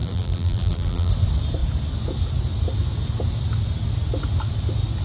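Steady outdoor background: a high, even insect hiss over a low wind rumble, with a few faint soft ticks.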